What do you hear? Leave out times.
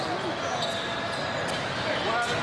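Crowd chatter in a large echoing hall, with basketballs bouncing on a wooden court and short high-pitched sneaker squeaks now and then.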